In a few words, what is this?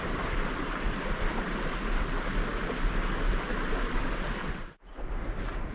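ambient noise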